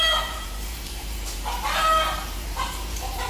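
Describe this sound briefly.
A chicken calling.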